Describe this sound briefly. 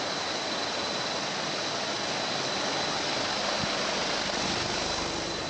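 KINGJIME KJH40-3x1600 cut-to-length line for stainless steel sheet running.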